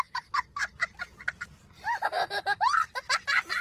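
A young child laughing hard: a quick run of short, high giggles, then longer high laughs that rise and fall in pitch.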